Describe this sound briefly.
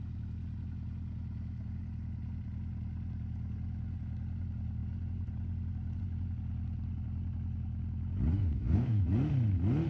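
Honda CB400F 400 Four's inline four-cylinder engine idling steadily through its four-into-one exhaust.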